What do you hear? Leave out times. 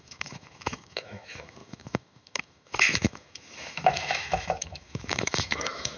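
Handling noise from a camera phone being moved over and set down on a wooden table: scattered clicks, scrapes and rustles.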